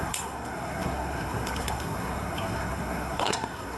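Small hand-tool handling: a single sharp click about a third of a second in, then a short clatter of clicks near the end, as a bit screwdriver is worked on the screws of a Spyderco Dragonfly 2 folding knife.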